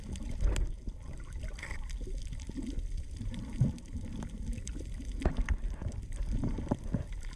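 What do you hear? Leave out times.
Underwater water noise picked up by a submerged camera.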